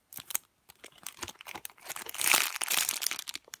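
Thin clear plastic bag around a foam squishy toy crinkling as it is handled and pressed: scattered crackles at first, then a louder, denser burst of crinkling a little past the middle.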